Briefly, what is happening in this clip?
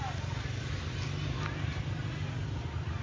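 Busy street-market ambience: motorbike engines running close by as a steady low drone, under overlapping chatter of many voices.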